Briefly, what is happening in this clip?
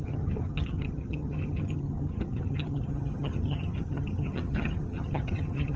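A person chewing pineapple-topped pizza close to the microphone.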